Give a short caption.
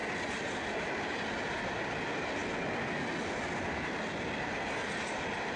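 Diesel freight locomotive horn sounding three blasts, long, short and long.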